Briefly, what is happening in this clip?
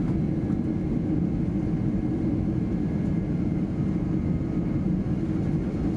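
Jet engine noise inside the cabin of a Boeing 767-300ER taxiing.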